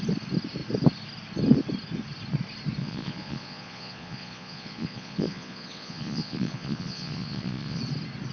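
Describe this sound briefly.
A car battery's negative cable being loosened and lifted off its terminal post.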